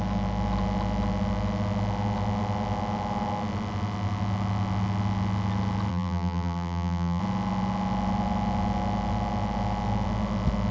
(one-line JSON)
{"title": "Koh Bulon Lae, Thailand - drone log 04/03/2013", "date": "2013-03-04 22:47:00", "description": "fan on wood\n(zoom h2, contact mic)", "latitude": "6.83", "longitude": "99.54", "altitude": "17", "timezone": "Asia/Bangkok"}